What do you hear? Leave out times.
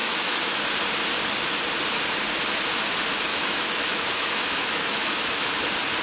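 Heavy rain falling, a steady, dense hiss.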